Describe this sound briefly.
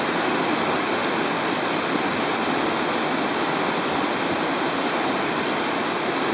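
Whitewater rapid rushing steadily: the continuous, even noise of a river wave breaking over a ledge, with no separate splashes standing out.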